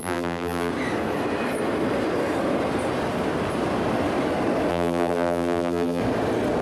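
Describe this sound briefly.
Freight train of enclosed autorack cars rolling steadily past close by, its steel wheels clicking over the rails.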